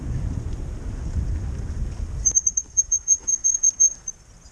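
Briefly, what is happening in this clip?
A mountain bike rides over wooden boardwalk planks and a dirt trail: wind rumble on a helmet-mounted mic, tyre noise and frequent knocks and rattles of the bike over bumps. Short high-pitched squeals come in a few times.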